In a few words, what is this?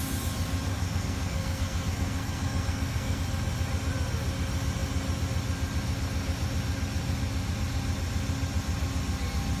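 diesel locomotive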